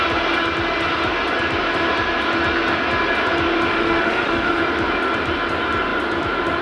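Train hauled by a DR class 118 diesel-hydraulic locomotive running away into the distance: a steady rolling drone with a few steady whining tones over it.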